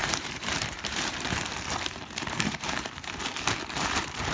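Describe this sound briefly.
Plastic courier mailer bag crinkling and rustling in the hands as it is slit and torn open with a small pocket knife.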